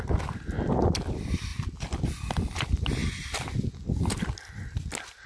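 A hiker's footsteps crunching over loose limestone scree and gravel at a walking pace, with many short sharp clicks of stones knocking together underfoot.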